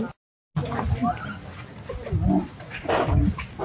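Macaques calling: a string of short, rough, irregular calls and grunts. The sound drops out completely for about half a second shortly after the start.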